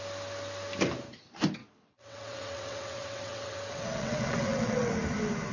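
Robot vacuum running with a steady motor hum. About a second in come two sharp sounds and a brief break, then the hum returns, growing louder, with a falling whine near the end.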